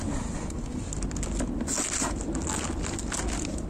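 A knife cutting through a loaf of soft bread rolls on its wrapper, giving faint crinkling and tearing rustles, loudest about two seconds in.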